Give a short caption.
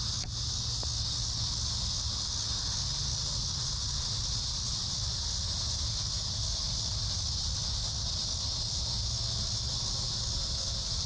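A steady, high-pitched chorus of insects buzzing without a break.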